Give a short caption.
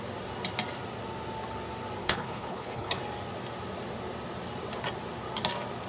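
A spoon stirring tomatoes and onions in a stone-coated wok, knocking and clinking against the pan about a dozen times at irregular intervals, some strikes ringing briefly. Under it runs a steady hiss.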